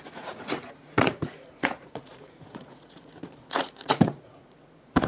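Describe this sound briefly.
Plastic shrink-wrap being torn and crinkled off a boxed photograph, with the cardboard box being handled.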